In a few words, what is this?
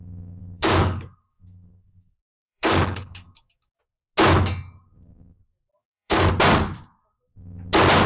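gunshot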